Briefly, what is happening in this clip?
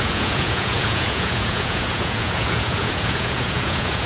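Steady rain falling on papaya leaves, a dense even hiss.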